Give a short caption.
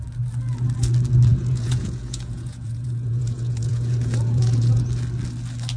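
Scissors cutting and tearing the tight plastic wrap on a bale, with irregular sharp snips and crinkling of the film, over a steady low hum.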